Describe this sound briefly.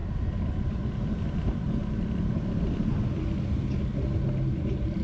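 Steady low rumble of city street traffic, engines and tyres running without a break.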